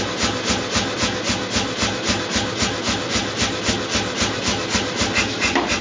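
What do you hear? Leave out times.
Say-Mak power hammer running.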